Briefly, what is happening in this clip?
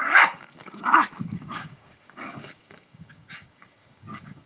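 A small dog barking in short, irregular bursts as it attacks a basketball.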